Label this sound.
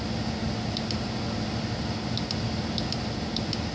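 clicks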